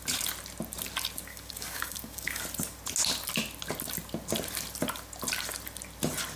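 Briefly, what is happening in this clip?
A hand squishing raw chicken thighs through beaten egg in a stainless steel bowl.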